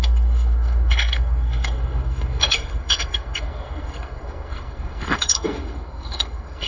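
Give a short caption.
Metal wrench clicking and clinking irregularly against the bolt heads while the belt pulley housing's mounting bolts are turned in on an Allis-Chalmers D17 tractor.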